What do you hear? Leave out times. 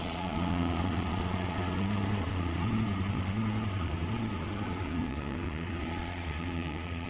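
GBRf Class 66 diesel-electric locomotive, with its two-stroke V12 diesel running, drawing a train of hopper wagons slowly past, a steady low rumble with high steady tones.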